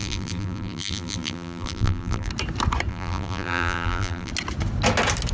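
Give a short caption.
Irregular sharp metallic clicks and jangles of a Topsaw pocket multitool being handled and fitted onto the bar nuts of a Stihl chainsaw to loosen them.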